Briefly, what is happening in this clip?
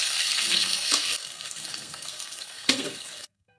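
Potato slices sizzling in hot mustard oil in a kadhai.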